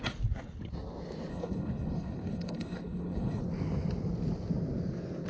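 Low, steady rumble of wind on the microphone, with a sharp knock about a third of a second in and a few light clicks later from fish and gear being handled in the kayak.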